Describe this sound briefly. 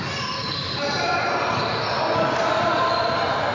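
Indoor basketball game: the ball bouncing on the hardwood court, many short high sneaker squeaks, and players' indistinct voices, all echoing in a large gym.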